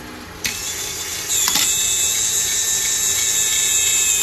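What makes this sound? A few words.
linear actuator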